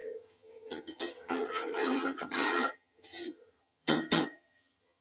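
Metal ladle stirring masala paste fried in oil in a metal pot, scraping against the pot for about three seconds, then two sharp clinks of metal on metal as the ladle knocks the rim.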